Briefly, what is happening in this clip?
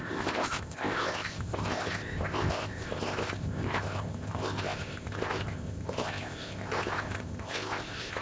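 A person wading through shallow lagoon water.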